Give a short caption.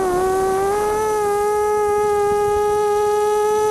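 DRQ250 Mini-D quadcopter's motors and propellers whining in flight, heard from a camera on the quad itself.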